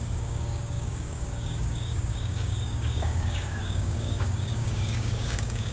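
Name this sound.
insect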